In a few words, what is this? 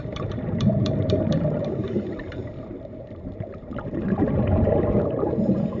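scuba tank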